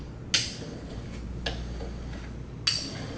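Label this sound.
rolling pin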